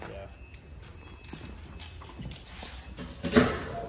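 Short scraping and rustling noises of shipping packaging being handled at a crated side-by-side's front wheel, the loudest near the end, with faint voices underneath.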